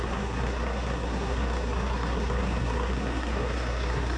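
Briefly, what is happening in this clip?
John Deere crawler dozer's diesel engine idling steadily.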